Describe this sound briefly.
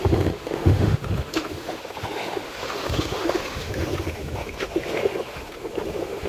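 Water splashing and running off a framed mesh fishing keepnet full of fish as it is lifted out of the shallows, with small waves lapping at the shore. Gusts of wind on the microphone come and go.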